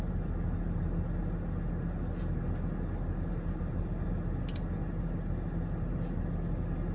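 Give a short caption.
Steady low hum of a car's engine idling, heard from inside the cabin.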